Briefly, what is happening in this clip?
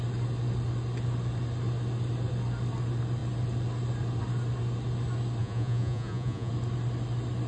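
Thick meat sauce simmering in a frying pan while a plastic spoon stirs it, with a couple of sharp clicks of the spoon. A steady low hum runs underneath throughout.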